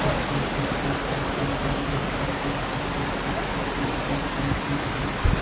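Steady rush of running water from a small waterfall, with a soft knock near the end.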